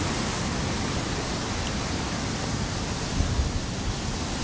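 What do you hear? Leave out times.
Large ocean waves breaking over a reef, a steady rush of whitewater, with wind gusting on the microphone in irregular low buffets.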